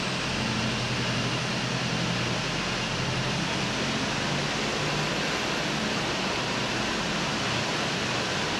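Toyota Hilux driving: a steady low engine hum under an even rushing noise.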